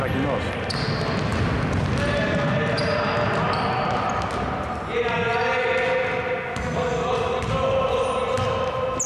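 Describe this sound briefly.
Basketball bouncing repeatedly on a wooden gym floor, with players' voices calling out, echoing in a large sports hall.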